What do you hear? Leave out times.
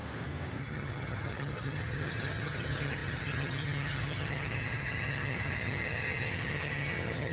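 Road vehicle engine rumble with traffic noise.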